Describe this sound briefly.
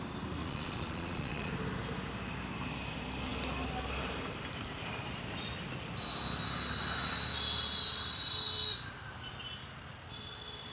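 Road traffic of motorcycles, scooters and cars passing close by, their engines swelling and fading as each goes past.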